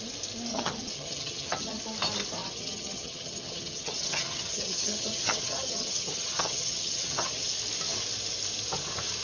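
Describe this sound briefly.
Vegetables frying and sizzling in a non-stick wok on an electric stove.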